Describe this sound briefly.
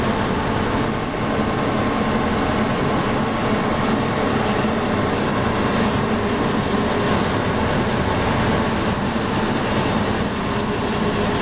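Aircraft pushback tug running steadily under load as it pushes the airliner back, a loud even drone with faint steady tones.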